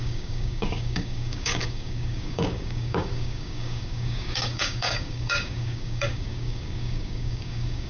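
Metal spoon scraping and clinking against a glass mixing bowl and a metal ring mold as noodle mixture is spooned out, in a scattering of separate clinks, over a steady low hum.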